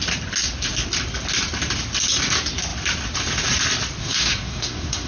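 Wrapping paper crinkling and rustling as it is folded around a small gift by hand, in faint, irregular short rustles.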